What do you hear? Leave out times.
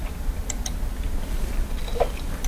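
Computer mouse clicking: short, irregular clicks scattered throughout, over a faint low steady hum.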